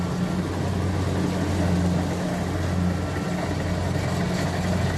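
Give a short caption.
A heavy farm machine's engine running steadily.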